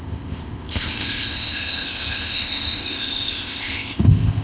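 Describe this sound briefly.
Industrial steam iron hissing softly as it presses a shirt.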